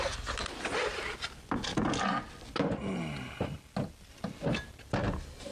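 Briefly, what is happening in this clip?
Clicks, knocks and rattles of an alternator being handled and fitted into the engine bay, metal parts bumping against the engine and brackets.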